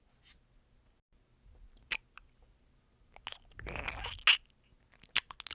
Sound effects > Human sounds and actions
mouth squish noises
My mouth recorded through a measurement microphone into Audient Evo8. Trigger warning, it sounds gross.
splat, squish